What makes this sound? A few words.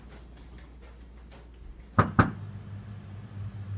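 knock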